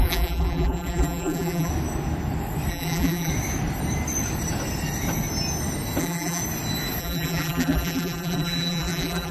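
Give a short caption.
Pakistan Railways passenger coaches rolling past close by: a steady rumble of steel wheels on the rails, with faint high-pitched wheel squeal and a few clicks over the rail joints.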